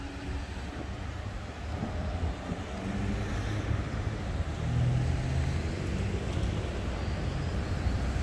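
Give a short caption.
City street traffic.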